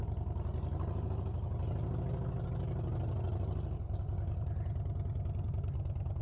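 Harley-Davidson motorcycle's V-twin engine running with a steady, pulsing beat as the bike pulls away at low speed. It comes in suddenly just after the start, and its note changes slightly about three and a half seconds in.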